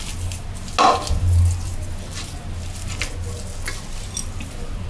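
Boiled potatoes being mashed by hand in a plastic bowl, faint, with a few light ticks. One sharp knock comes about half a second in.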